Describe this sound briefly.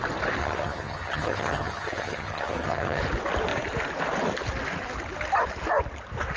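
Shallow sea water sloshing and splashing as dogs wade and swim after a ball.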